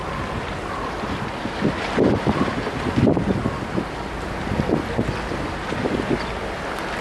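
Wind rushing steadily over the microphone on a ship's deck, with a cluster of dull, irregular thumps between about one and a half and six seconds in, the loudest about three seconds in.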